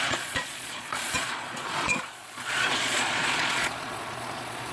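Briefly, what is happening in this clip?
Ground meat and diced vegetables sizzling in a frying pan as they are stirred, with metal utensil clinks against the pan.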